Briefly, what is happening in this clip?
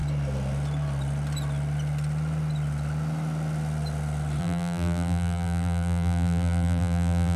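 2004 CAT 247 compact track skid steer's diesel engine running steadily at working speed while the machine tracks and works its bucket in a soil pile, with a wavering whine above the engine note and scattered light clicks.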